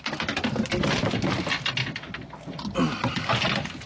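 A freshly landed mackerel thrashing on a boat deck, its body and tail slapping the deck in a rapid, irregular run of sharp smacks.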